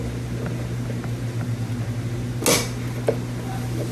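A single sharp click about two and a half seconds in, followed by a much fainter click half a second later, over a low steady hum.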